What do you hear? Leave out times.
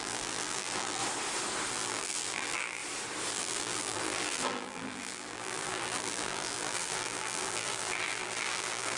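Continuous rubbing and scratching handling noise from a camera microphone brushing against cloth, made of many quick scrapes.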